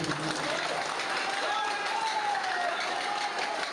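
A man's voice over a microphone trails off, and an audience applauds in steady clapping, with a single voice sounding faintly over the applause.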